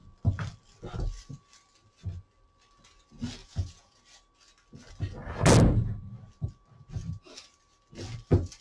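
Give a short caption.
Handling noise from hand-tying a broomcorn whisk broom with twine.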